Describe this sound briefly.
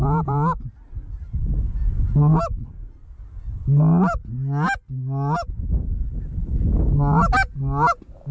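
Canada goose honking.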